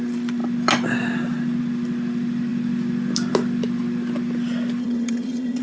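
A steady low hum, with two sharp clicks, one about a second in and one about three and a half seconds in.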